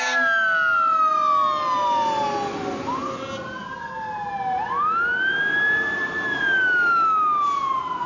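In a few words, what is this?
fire truck siren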